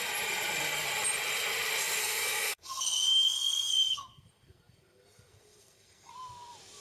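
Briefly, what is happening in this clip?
Coal-fired miniature live-steam locomotive. Its firebox fire rumbles.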